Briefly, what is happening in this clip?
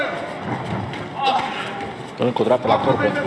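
Background voices calling out in the arena, with a few sharp thuds of kickboxing strikes landing.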